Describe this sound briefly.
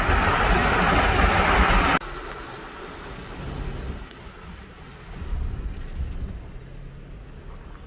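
A car engine pulling away, its pitch rising and falling through the gears.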